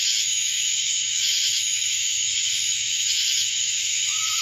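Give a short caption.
Steady chorus of insects.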